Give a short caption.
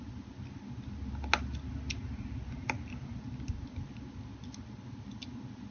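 Scattered small clicks and taps as fingers fit a smartphone's flex cable and press its connectors down into their board sockets.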